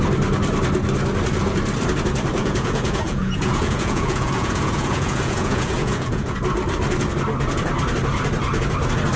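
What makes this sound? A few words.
car engine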